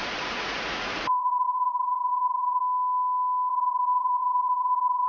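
Television static hiss for about two seconds, then a single steady beep tone held for about four seconds that cuts off abruptly.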